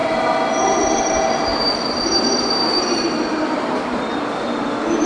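Train running on the rails: a steady rumble with thin, high-pitched wheel squeal coming and going, strongest near the end.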